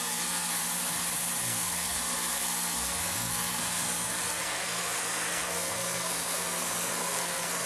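Tormach PCNC mill spindle running steadily while a small end mill takes a light finishing pass of a few ten-thousandths around a fixture pocket. There is a constant hum with a steady hiss above it.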